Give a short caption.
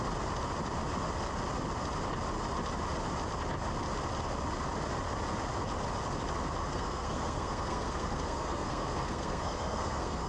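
Cessna 172's engine and propeller running steadily in flight, a constant drone with airflow noise.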